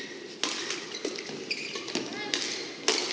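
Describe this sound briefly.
Badminton court sounds.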